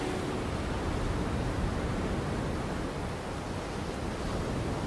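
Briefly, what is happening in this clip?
Gale-driven storm-surge waves breaking on a rocky lakeshore with wind: a loud, steady rush of surf that swells a little now and then.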